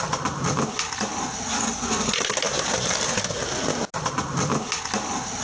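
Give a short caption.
Handling noise of a camera rubbing and knocking against hair and skin, with many clicks.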